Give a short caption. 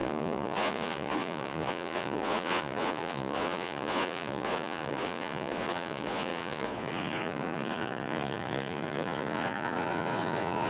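A TOS-1 rocket launcher on a tank chassis firing a salvo.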